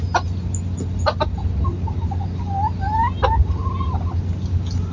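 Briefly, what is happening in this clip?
Hens clucking quietly.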